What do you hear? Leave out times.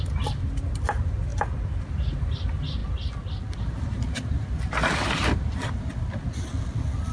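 Knife chopping red chillies and tomato on a thick round wooden chopping block.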